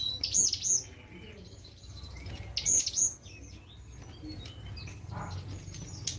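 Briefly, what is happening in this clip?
Hill blue flycatcher singing: short clear whistled phrases with quick up-and-down slides, repeated with pauses between them.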